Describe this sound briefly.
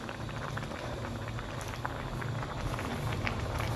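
Pot of papaya flower and chicken soup boiling: steady bubbling with many small pops over a low rumble, as handfuls of fresh leafy greens are pressed down into it.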